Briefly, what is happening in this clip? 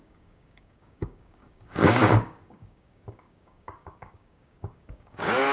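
Cordless drill-driver driving screws into wood in about ten short trigger pulls, the motor's pitch rising and falling within each run.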